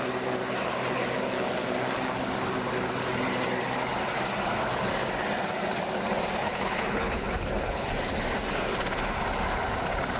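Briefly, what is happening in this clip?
Westland Sea King helicopter flying a display, its turbine engines and rotor making a loud, continuous sound with a steady hum.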